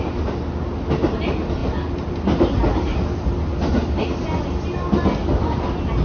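Diesel railcar heard from inside the passenger cabin while running: a steady low rumble of engine and wheels, with irregular clicks and knocks as the wheels pass over the track.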